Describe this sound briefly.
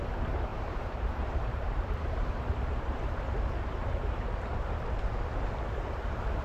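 Boise River current rushing steadily, an even wash of moving water.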